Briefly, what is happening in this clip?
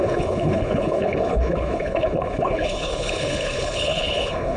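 Scuba diver breathing through a regulator underwater.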